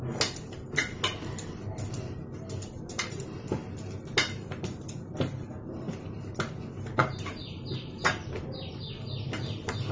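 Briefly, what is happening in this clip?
Irregular clinks and knocks of a stainless-steel bowl as bread dough is kneaded in it by hand, over a low steady hum.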